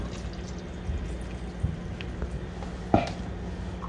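Half-and-half poured into a pot of simmering soup, a faint liquid sound, with a single sharp knock about three seconds in.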